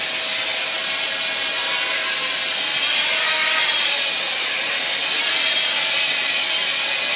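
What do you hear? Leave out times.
Blade Nano QX micro quadcopter in flight: the steady whine of its four small brushed motors and propellers, the pitch wavering slightly as it manoeuvres.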